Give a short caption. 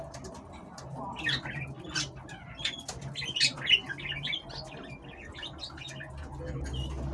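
Caged canaries chirping, with short calls scattered irregularly throughout.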